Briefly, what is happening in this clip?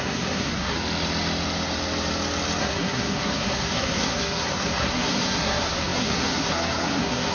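Walk-behind concrete power trowels running steadily as they float a fresh concrete slab, their small petrol engines giving a constant, even hum.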